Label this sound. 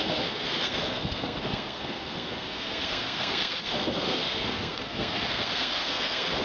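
wind and water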